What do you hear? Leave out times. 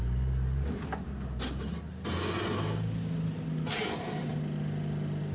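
Flat-fender Jeep engine running at low revs, the revs rising and falling.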